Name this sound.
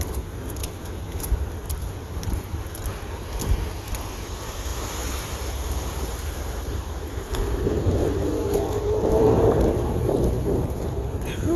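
background rumble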